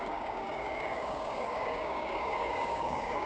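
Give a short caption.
A 1/10-scale RC crawler's brushed 550-size electric motor and gear train whining steadily as it crawls over sandy mounds, the pitch wandering up and down a little with throttle and load.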